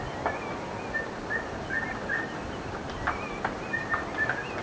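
Birds chirping: short, high chirps and whistles, several a second, with a few sharp clicks among them.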